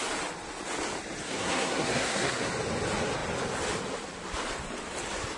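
Sea surf: waves washing onto the shore, the wash swelling to its loudest about one and a half seconds in and then easing back.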